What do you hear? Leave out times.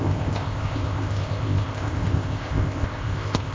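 Wind rushing over the microphone and tyre noise from a Trek Marlin 6 mountain bike rolling along the trail.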